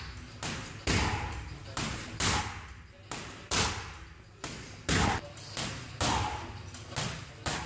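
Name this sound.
punching bag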